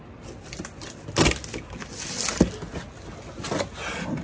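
Packing tape being ripped off a cardboard shipping box and its flaps pulled open: a run of irregular tearing and cardboard scraping sounds, the loudest rips about a second and a half and two seconds in.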